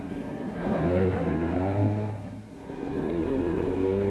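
Truck engine running with a low hum, growing louder twice with a brief dip between.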